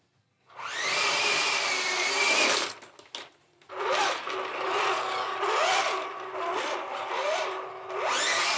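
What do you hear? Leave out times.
Electric drive motors of an SG1203 'Ripsaw' RC tank whining as it drives around, the pitch rising and falling with the throttle.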